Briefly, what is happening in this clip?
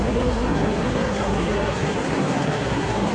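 Freight train of empty intermodal well cars rolling past, with a steady clatter of steel wheels over the rail joints.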